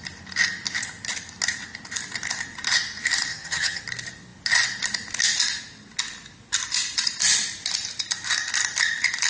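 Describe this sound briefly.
A Master Lock dial combination padlock being worked by hand to pick it by feel: rapid metallic clicks and scraping as the dial is turned and the shackle pressed.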